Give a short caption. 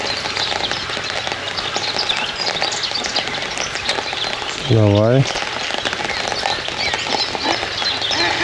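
Rain falling steadily on a pond's surface, a dense even patter of drops.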